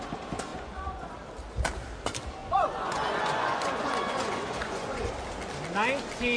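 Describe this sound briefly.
Badminton rally: sharp cracks of rackets striking the shuttlecock, with court shoes squeaking on the mat.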